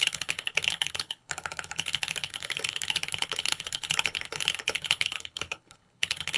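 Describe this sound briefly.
Typing on a Mont Cervin custom mechanical keyboard with Cherry Wyse Black linear switches, a carbon fiber plate and Key Kobo keycaps.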